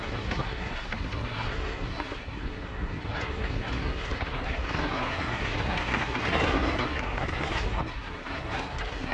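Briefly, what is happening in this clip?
Mountain bike riding over a rocky dirt trail: tyres crunching over loose rock, with frequent knocks and rattles from the bike, under heavy wind rumble on the microphone.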